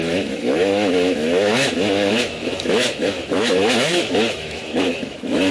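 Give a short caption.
KTM 200 EXC's single-cylinder two-stroke enduro engine under hard riding, revving up and down over and over as the throttle is worked.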